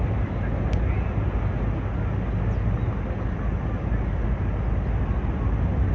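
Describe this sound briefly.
Steady outdoor ambient rumble and hiss, heaviest in the low end, with a few faint high bird chirps scattered through it.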